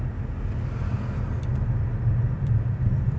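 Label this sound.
car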